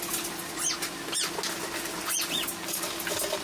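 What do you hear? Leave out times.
Young kittens mewing and squeaking in short, high-pitched calls, over a faint steady hum.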